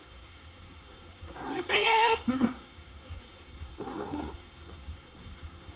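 A domestic cat meows once, loud and drawn out, about one and a half seconds in, ending on a short lower note. A softer, rougher sound follows about three and a half seconds in.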